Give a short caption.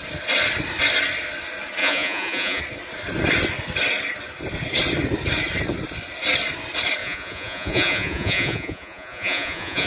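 Steam locomotive working.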